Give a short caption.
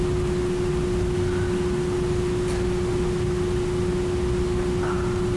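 A steady single-pitched hum over a low room rumble.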